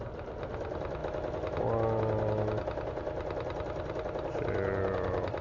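Domestic sewing machine stitching fast during free-motion quilting, the needle clattering in a rapid, even rhythm over the motor's whine. The motor pitch rises about one and a half seconds in and shifts again around four and a half seconds in as the stitching speed changes.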